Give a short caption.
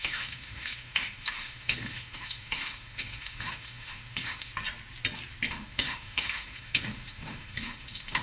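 Chopped garlic sizzling in hot oil in a stainless steel wok, stirred with a metal ladle that scrapes and clicks against the pan.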